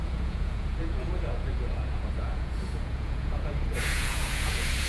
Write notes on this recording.
In front of the convenience store, Traffic Sound, Sony PCM D50+ Soundman OKM II